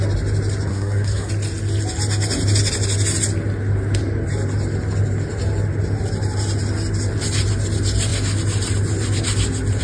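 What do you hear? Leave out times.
Hands rubbing and pressing flour onto raw cod fillets in a plastic tray, a continuous soft scratchy rubbing with small ticks, over a steady low hum.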